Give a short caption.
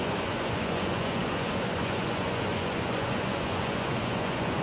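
Salto Ucaima waterfall: a steady, loud rush of heavy water crashing and churning over the falls.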